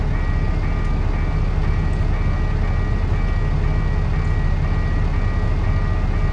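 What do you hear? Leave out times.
Level-crossing warning bell ringing in a fast, even repeating pattern over a low engine rumble.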